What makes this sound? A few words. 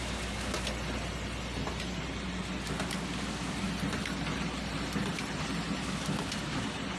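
book sewing machine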